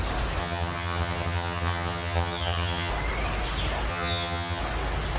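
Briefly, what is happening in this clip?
Steady hiss of rain and running water from a forest stream.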